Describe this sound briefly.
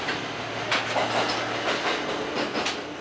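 ET122-series diesel railcar running slowly out of a station, heard from inside the front cab.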